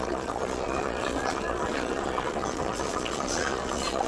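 Pot of thick soup simmering on a stove burner: a steady, soft bubbling with small scattered pops.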